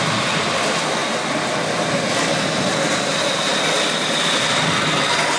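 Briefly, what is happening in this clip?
Paper picture card sliding out of a wooden kamishibai theatre frame: a steady scraping hiss that grows slightly.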